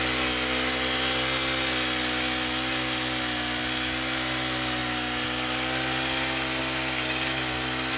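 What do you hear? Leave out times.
Motorized hoe running steadily, its pitch wavering slightly, while its rotating head churns through soil around the plants.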